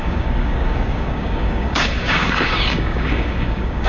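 A single 12-gauge shotgun shot firing a slug, one sharp report about two seconds in.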